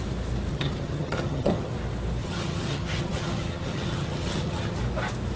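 Plastic chairs being handled and wiped down: light scuffs and faint clicks, with one sharper knock about one and a half seconds in, over a steady low room hum.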